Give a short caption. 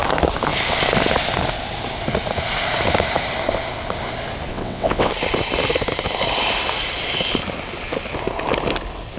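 Dry sand pouring from a bag through a plastic funnel into the hollow plastic pool step: a steady hiss that grows and eases as the pour changes, with a few small knocks.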